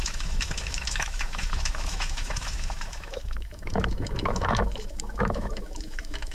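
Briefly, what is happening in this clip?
Underwater ambience picked up by a diver's camera.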